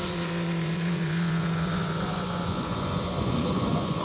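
Engine and propeller of a large-scale radio-controlled Spitfire model running at high power as it climbs out. The low engine note weakens about two and a half seconds in, and a steady high whine runs alongside it.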